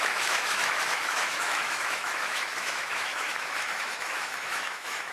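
Theatre audience applauding, a dense, steady clapping that starts suddenly.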